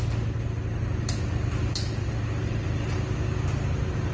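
A pocket lighter flicked three times, brief sharp clicks while a cigarette is lit, over a steady low background hum.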